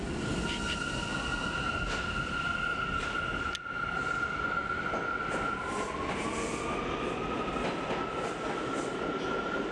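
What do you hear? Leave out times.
A New York City subway train pulls out of an underground station.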